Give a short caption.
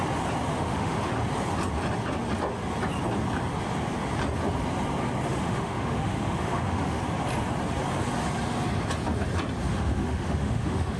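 Caterpillar 352F hydraulic excavator working close up: its diesel engine and hydraulics run steadily under load as the bucket digs through broken ore and rock. A few faint knocks of rock sound over the machine.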